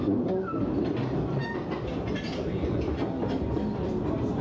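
A narrow-gauge steam train, the locomotive and then its passenger coaches, rolling slowly past: a steady rumble with many quick clicks.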